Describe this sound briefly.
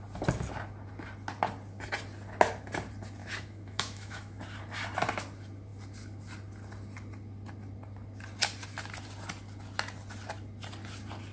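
Paperboard packaging and plastic being handled: irregular rustling, crinkling and small taps as a thin cardboard box and its inserts are opened and the contents pulled out, over a steady low hum.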